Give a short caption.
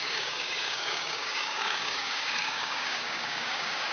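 Steady rushing noise of an H0 model train rolling along the track, picked up by a camera riding on the train.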